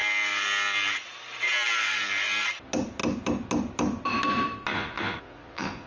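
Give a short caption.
Air impact wrench running in several spurts, rising and falling in pitch, as the wheel and brake parts are undone on the minivan's front hub.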